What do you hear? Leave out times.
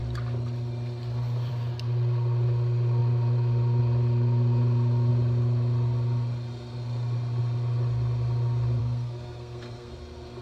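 Electric potter's wheel running with a steady motor hum, while wet hands slide over a large mound of clay as it spins.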